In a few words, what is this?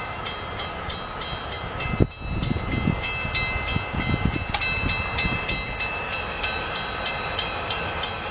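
train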